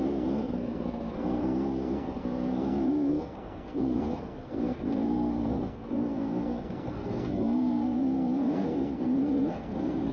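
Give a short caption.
Enduro motorcycle engine heard close up on a rocky climb, revving up and down with the throttle over and over, with short dips in the revs now and then.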